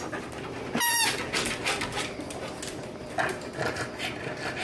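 A dog's squeaky rubber chicken toy squeaking in the dog's mouth: two short, high squeaks, one right at the start and one about a second in.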